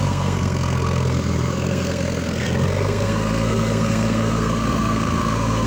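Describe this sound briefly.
JCB 3DX backhoe loader's diesel engine running steadily while its front loader bucket pushes and spreads soil.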